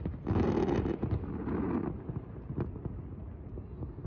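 Aerial fireworks going off: a run of sharp bangs, with a dense burst of crackle from about half a second to two seconds in. After that the reports grow sparser and softer as the barrage thins out.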